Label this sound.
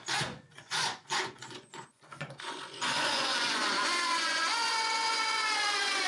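cordless drill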